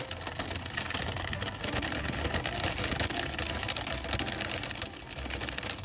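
Small wooden cart on plastic wheels rolling over a gravel road, a steady crunching rattle with a low rumble underneath.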